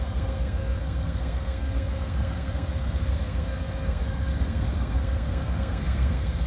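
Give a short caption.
Freight cars of a CSX crosstie train rolling past: a steady rumble of wheels on rail with a constant tone running underneath.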